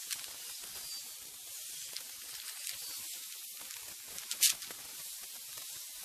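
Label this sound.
hiss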